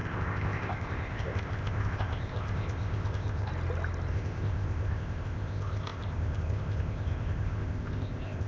Tua - 2, Portugal - Tua no Inverno-2, Portugal
Tua, Portugal Mapa Sonoro do Rio Douro Douro River Sound Map
17 February 2014, ~11:00